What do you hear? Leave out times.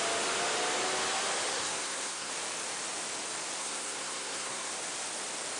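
Twin-turbo Ford 428 Windsor V8 on an engine dyno, making a loud full-throttle pull with a high turbo whistle over the exhaust.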